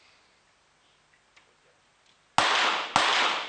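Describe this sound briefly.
A .22 Short rapid-fire pistol fired in quick succession.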